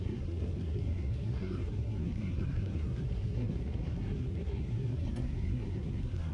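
Steady, loud rumble of a Boeing 777's engines and airflow heard from inside the passenger cabin, with faint voices over it.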